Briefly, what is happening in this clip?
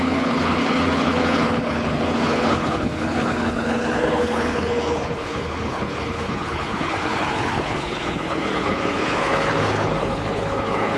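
Old Eastern Bloc vehicles driving past one after another: a fire engine, a Škoda sedan, motorcycles and a Trabant.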